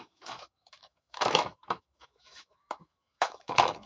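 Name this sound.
hand tools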